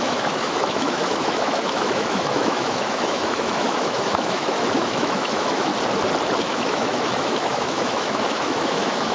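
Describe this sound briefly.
Shallow jungle stream rushing steadily over rocks.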